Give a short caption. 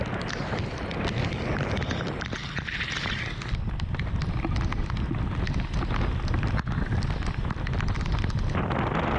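Wind buffeting an action camera's microphone, with rain and water noise, as a boat runs through a rain squall, with many small ticks throughout.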